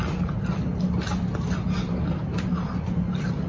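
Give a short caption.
Doritos tortilla chips rustling and crackling as hands feel through a bowl of them, with irregular crunches of chips being chewed. A low steady hum lies underneath.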